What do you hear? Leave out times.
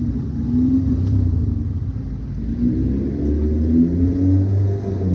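Race car engine running steadily at fairly low revs.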